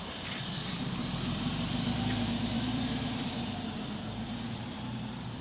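Natural-gas engine of a MAN Lion's City CNG city bus pulling away from a stop and driving off. It is a low engine hum that grows louder for a couple of seconds and then fades as the bus moves away.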